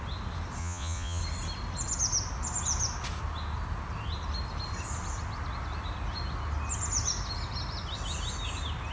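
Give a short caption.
Small songbirds singing in repeated quick descending phrases over a steady low rumble.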